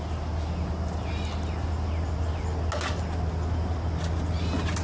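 A steady low hum with a few faint bird chirps, and one sharp knock about three seconds in, followed by a fainter click near the end.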